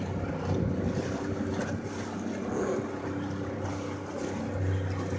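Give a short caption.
Boat engine running steadily under way, a constant drone over the rush of water along the hull and wind buffeting the microphone.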